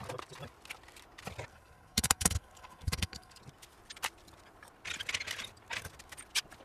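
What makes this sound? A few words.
drill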